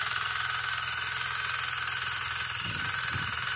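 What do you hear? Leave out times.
Walk-behind power weeder's small engine running steadily under load as its rotor tills the soil, with a steady high whine on top.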